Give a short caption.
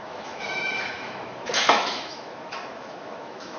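A few clicks.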